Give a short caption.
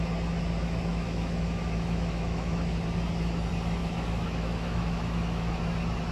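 A steady mechanical hum with a constant low drone that does not change at all.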